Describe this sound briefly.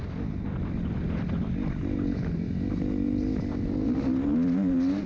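Motocross bike engine revving up and falling back again and again as the throttle is opened and closed around the track. A few times it drops off sharply when the throttle shuts.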